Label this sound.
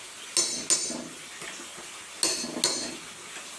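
hammer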